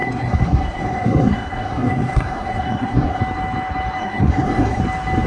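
Dutch AHOB level crossing warning bells ringing steadily while the crossing is still active, over a low rumble; part of the ringing stops about five seconds in.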